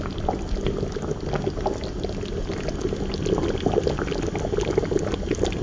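Fish curry simmering in a pan, with faint, irregular bubbling and popping that gets a little busier past the halfway point.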